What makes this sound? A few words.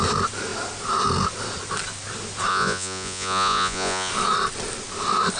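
dog breathing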